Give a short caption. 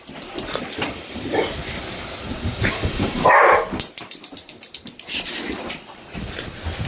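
Dog barking.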